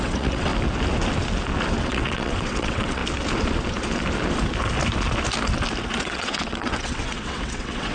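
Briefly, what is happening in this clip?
Intense Tracer enduro mountain bike rolling over a wet, muddy dirt trail: a steady hiss of tyres on soaked ground with many sharp clicks and knocks from the bike.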